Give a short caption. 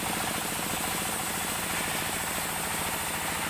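Band sawmill running and cutting lengthwise through an acacia log: a loud, steady saw noise with no pauses.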